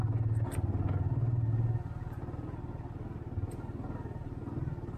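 Small motorcycle engine running under throttle. About one and a half seconds in it eases off to a quieter, steady run.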